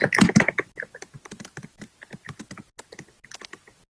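Typing on a computer keyboard: a quick, irregular run of key clicks, louder for about the first second and faint after that.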